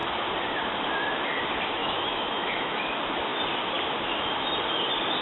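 Steady outdoor hiss of woodland ambience with a few faint, brief bird chirps scattered through it.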